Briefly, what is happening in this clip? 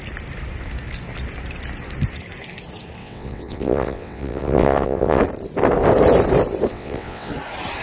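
Traffic on a wet road.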